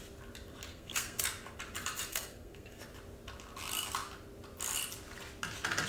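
Soft, scattered clicks and scrapes as a glue tape runner is rolled over cardstock and the paper pieces are handled and pressed down, over a faint steady hum.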